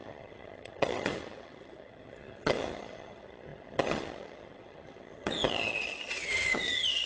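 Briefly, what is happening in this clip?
Winda Fireworks Super Sonic 200-gram, 25-shot cake firing.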